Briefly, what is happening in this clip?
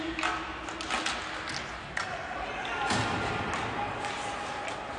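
Ice hockey rink sound: scattered distant shouting voices, with sharp clacks and thuds of sticks and puck on the ice and boards.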